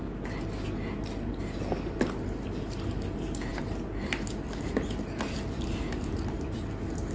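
Fingers mashing and mixing rice with curry on a plate: soft squishing with scattered light clicks, over a steady low hum.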